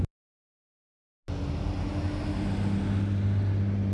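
A car engine running with a steady low hum that swells a little midway, broken near the start by about a second of dead silence where the recording drops out.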